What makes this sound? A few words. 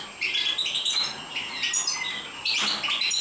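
goldfinch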